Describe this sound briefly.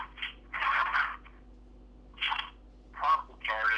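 A voice heard through a small speaker, thin and tinny with no low end, in a few short bursts of speech over a steady faint hum.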